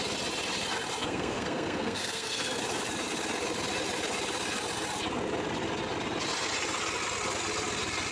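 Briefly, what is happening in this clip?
Homemade table-mounted circular saw ripping teak into boards.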